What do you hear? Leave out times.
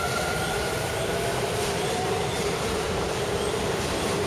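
Keio electric commuter train pulling out of the station.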